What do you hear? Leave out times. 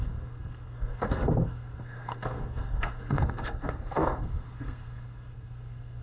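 A door being opened by its round metal knob: handling knocks, the knob turning and the latch clicking.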